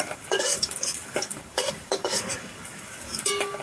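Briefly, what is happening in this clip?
Metal spatula and steel plate clinking and scraping against a kadai.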